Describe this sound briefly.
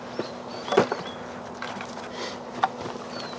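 Dry sticks and branches cracking and clattering as they are snapped and stacked into a campfire pile: single sharp cracks at irregular intervals.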